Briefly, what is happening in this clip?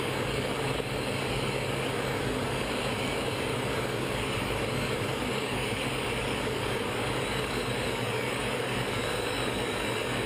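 Folland Gnat's single Bristol Siddeley Orpheus turbojet and rushing airflow, heard from inside the cockpit in flight as a loud, steady noise.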